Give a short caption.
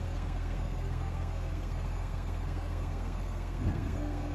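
Iveco side-loader garbage truck's diesel engine running steadily while its automated arm grabs, lifts and tips wheelie bins. Several clunks and clatters of the bins are heard.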